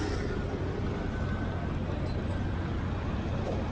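A motor vehicle engine running steadily, a low hum under street traffic noise.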